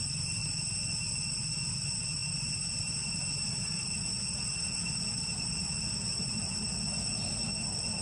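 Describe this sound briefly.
Steady drone of forest insects, several high unchanging pitches held throughout, over a low rumble.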